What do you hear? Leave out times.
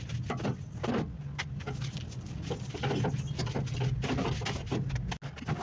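Household cleaning noises: wooden bed boards shifted and knocked on a metal bed frame and a broom sweeping underneath, heard as scattered knocks, clicks and scrapes over a low steady hum.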